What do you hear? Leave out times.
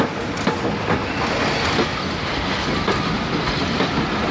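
Steam train passing.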